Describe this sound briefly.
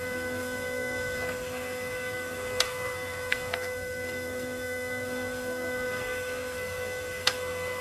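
Fujitsu ScanSnap iX500 sheet-fed scanner running a slow high-quality photo scan.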